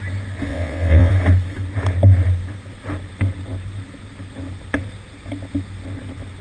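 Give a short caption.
Muffled low rumble of traffic waiting on a wet road, heard through an action camera's waterproof housing.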